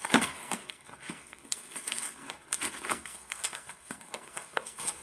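Brown paper mailer envelope rustling and crinkling as hands work it open and slide a small boxed item out, in irregular crackles with a sharper one just after the start.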